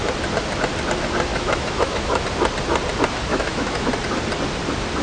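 A bee smoker being worked by hand: irregular light clicks and puffs, thickest in the middle and thinning out near the end, over a steady low hiss.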